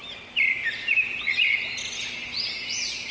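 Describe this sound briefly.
Songbirds chirping and chattering in the trees, in several dense bursts of quick high chirps over a faint steady background hum.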